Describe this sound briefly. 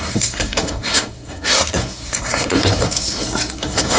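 Folding camping cot being assembled: irregular clicks and knocks as its poles and feet are snapped into place, with rustling of the cot's fabric.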